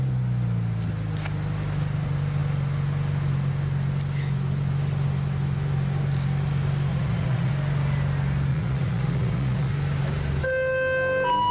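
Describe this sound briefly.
Ferrari 458 Italia's 4.5-litre V8 idling steadily.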